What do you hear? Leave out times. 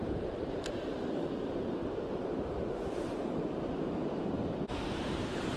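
Ocean surf washing and breaking in the shallows, a steady rush of water with wind buffeting the microphone.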